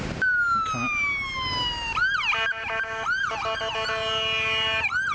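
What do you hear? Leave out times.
Yamaha MT-07 parallel-twin engine running under wind noise while riding.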